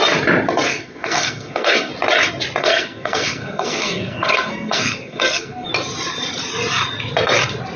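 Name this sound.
ladle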